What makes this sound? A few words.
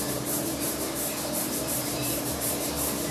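hair rubbing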